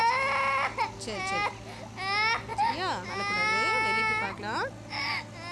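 A toddler crying in a series of high, wavering wails, the longest coming about three and a half seconds in.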